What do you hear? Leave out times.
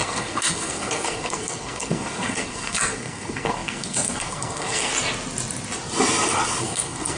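Irregular wet clicks and smacks of someone eating a giant sushi roll close to the microphone, from chewing and from the rice-and-nori roll being handled.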